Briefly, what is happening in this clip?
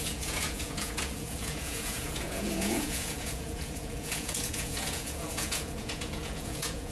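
Wooden spoon stirring and scraping a skillet of flour-roux gravy.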